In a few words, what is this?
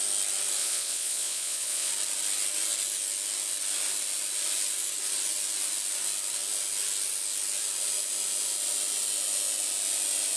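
Tesla coil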